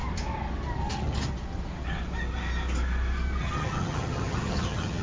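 A rooster crowing, one long call about two seconds in, over a steady low rumble and a few sharp clicks.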